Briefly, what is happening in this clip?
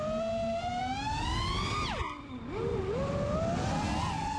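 FPV freestyle quadcopter's brushless motors and propellers whining, heard from the onboard camera.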